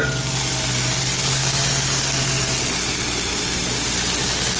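Ground bison sizzling as it fries in ghee in an open pan: a steady hiss. A faint low hum underneath stops about three seconds in.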